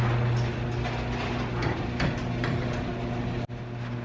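Electric garage door opener running: a steady motor hum as the sectional door rolls up its tracks, broken briefly about three and a half seconds in.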